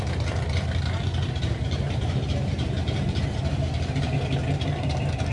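Engine idling steadily, a low even hum that doesn't change in pitch or level.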